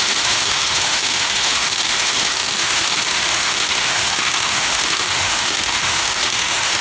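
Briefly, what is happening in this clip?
Long HO-scale model freight train of covered hoppers rolling fast past on the track: a steady rattle of many small wheels on the rails, with quick regular clicking, like wheels over rail joints, in the later part.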